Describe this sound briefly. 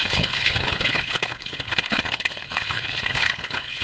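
Munitions disposal burn of a pile of unserviceable ammunition, including 20mm and 5.56 NATO cartridges.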